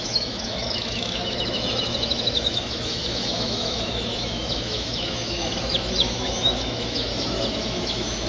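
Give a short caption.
Many caged show canaries chirping, with short bursts of rapid trills, over the steady background noise of a large hall.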